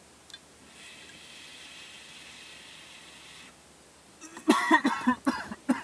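A long, faint, steady hiss of a draw on a vape lasting about three seconds, then a fit of harsh coughing near the end, several coughs in quick succession. The coughing is a first-time vaper choking on the hit.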